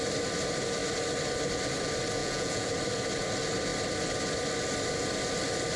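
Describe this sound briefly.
Military helicopters in flight: rotor and turbine engine noise with a steady high turbine whine. The sound changes abruptly several times, with a different whine each time.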